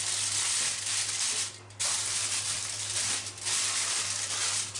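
Aluminium foil crinkling and rustling as hands press and crimp it down around the rim of a pot, pausing briefly just before two seconds in.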